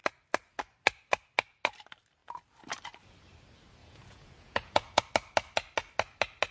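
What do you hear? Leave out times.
A blade chopping into dry firewood while preparing feather sticks.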